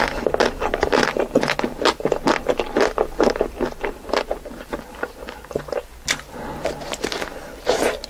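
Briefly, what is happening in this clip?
Close-miked bites into the hard chocolate shell of ice cream bars: crackling, crunching snaps with chewing in between.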